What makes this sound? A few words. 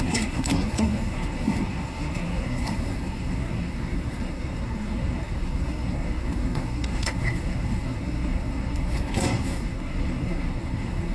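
wrench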